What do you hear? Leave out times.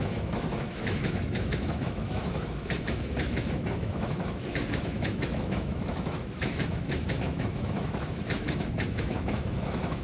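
Freight train of covered hopper wagons passing close by: a steady heavy rumble with rapid clickety-clack of the wheels over the rail joints.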